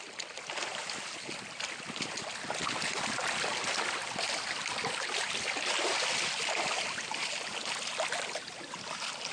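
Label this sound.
water splashing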